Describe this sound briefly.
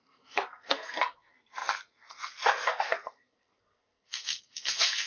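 Paper wrappers from a sterile dressing-change tray rustling and crinkling as gloved hands gather and crumple them.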